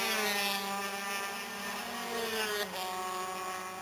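Superbike racing motorcycle at high revs. Its engine note falls as it passes close by, then holds as the bike pulls away, with a sudden drop in pitch about three seconds in, like an upshift, after which the note climbs again.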